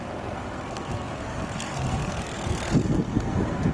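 Street traffic growing louder as an SUV drives toward the microphone, with a Siemens S70 light-rail streetcar approaching behind it. From about three seconds in, wind buffets the microphone in low, uneven gusts.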